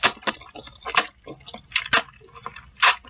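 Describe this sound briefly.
Close-miked eating sounds of jajangmyeon, noodles in black bean sauce: many short wet smacks and chewing clicks.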